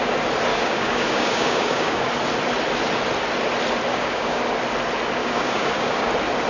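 Steady wind over choppy open water, a constant rushing noise with small waves lapping and some wind on the microphone.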